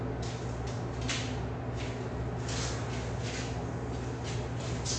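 Footsteps and shoe scuffs on a tiled floor, about five short irregular scuffs, over a steady low hum in a small tiled room.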